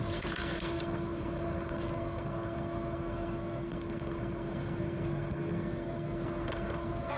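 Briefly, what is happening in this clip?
Sharp plastic clicks and knocks from handling a laser printer toner cartridge.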